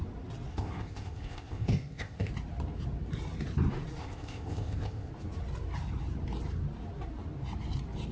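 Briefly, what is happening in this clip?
Hard plastic air intake duct being worked back into place on a Volkswagen 1.4L turbo engine: plastic rubbing and scraping, with a few sharp knocks.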